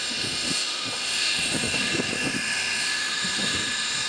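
T-Rex 600 Nitro Pro radio-controlled helicopter in flight: its nitro glow engine and spinning rotors make a steady, high-pitched whine rich in overtones.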